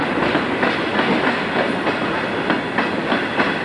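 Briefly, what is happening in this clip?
Freight train hopper cars rolling past close by: a steady rumble of steel wheels on rail, with regular clicks as the wheels cross the rail joints.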